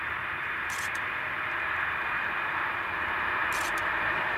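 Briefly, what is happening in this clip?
Inside a moving Trenitalia sleeping car: the train's steady rushing hiss, slowly growing a little louder.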